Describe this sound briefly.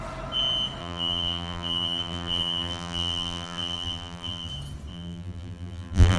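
Door-closing warning on a commuter electric train.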